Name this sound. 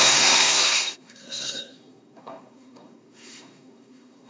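grinder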